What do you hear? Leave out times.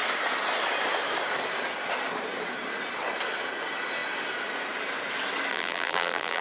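Freight train flatcars rolling past close by: steel wheels on rail with a steady high squeal and occasional clicks over rail joints.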